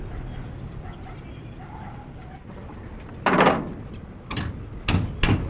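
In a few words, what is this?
knocking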